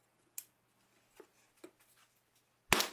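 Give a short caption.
A wooden mallet strikes a glued wood block clamped overhanging a workbench.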